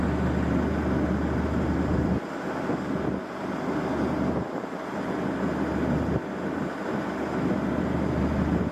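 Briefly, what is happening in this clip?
Loud outdoor rumble and hiss with no clear single source.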